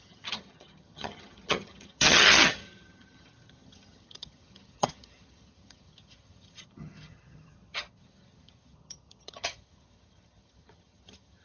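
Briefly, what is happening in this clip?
Cordless impact wrench undoing the nut on the rear shock absorber's top mount.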